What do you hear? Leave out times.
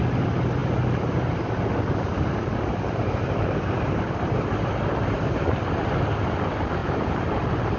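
Wind rushing over a phone's microphone at an open car window, over the steady engine and tyre noise of a slow line of cars.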